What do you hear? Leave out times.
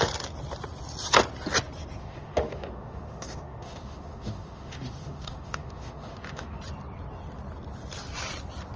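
Action-figure packaging being opened by hand: clear plastic tray and cardboard insert crinkling, scraping and tearing, with scattered clicks.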